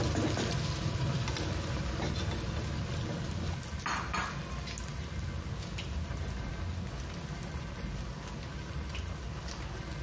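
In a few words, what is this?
frying egg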